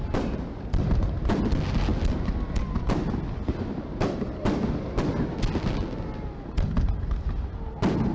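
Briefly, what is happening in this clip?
A rapid barrage of aerial firework shells bursting.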